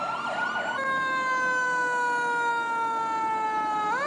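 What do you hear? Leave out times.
Fire truck sirens on emergency responses. The sirens switch between a fast yelp and a slow rising-and-falling wail across several passes.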